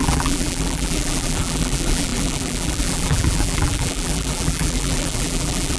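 A few faint, scattered computer keyboard key presses, with near silence between them.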